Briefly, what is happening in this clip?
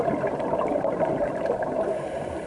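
Scuba diver's breathing heard through an underwater camera housing: a steady bubbling, gurgling wash of exhaled bubbles.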